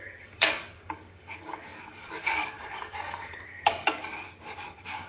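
Wooden spatula scraping and knocking against a nonstick frying pan as a cooked pancake is lifted out, with a sharp knock about a second in and two more near the end.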